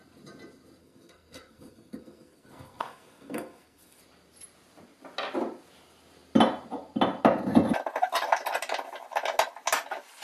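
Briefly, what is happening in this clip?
Steel square tubing and flat strap clinking and clattering against each other and the metal bench as the parts of a nut cracker are handled and fitted together.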